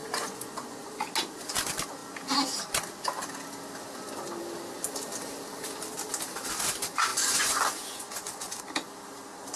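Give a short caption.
Irregular metal clicks, clinks and knocks as heavy steel lathe chucks are handled and set down.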